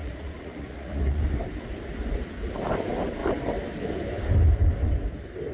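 Gusty wind buffeting the microphone in uneven low rumbles, heaviest a little after the middle, over the distant steady roar of a twin-jet airliner's engines as it rolls down the runway.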